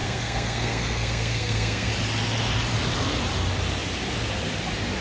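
Street traffic on a wet road: a vehicle's tyres on wet asphalt give a wash of noise that swells about halfway through and eases off, over a low steady engine hum.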